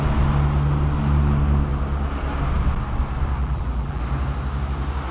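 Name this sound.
car traffic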